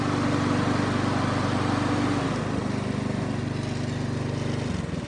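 Honda HRX217 walk-behind mower engine running steadily with the blade engaged and spinning. Near the end the engine note drops and slows into a lower, pulsing idle.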